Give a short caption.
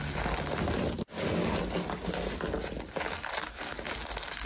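Blocks of gym chalk being squeezed and crushed in the hand, crumbling into powder: a dense crackly crunching made of many small crumbles.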